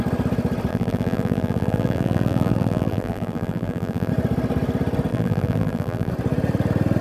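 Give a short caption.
Motorcycle engine running on a ride.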